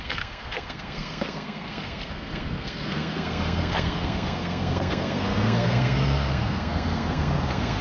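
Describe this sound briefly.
Road traffic passing close by on a town street.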